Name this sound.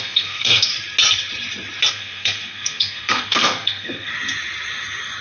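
frying oil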